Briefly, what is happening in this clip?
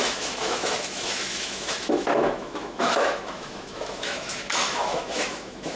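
A sealed cardboard box being opened by hand: cardboard scraping, crackling and tearing as the lid and flaps are pulled open.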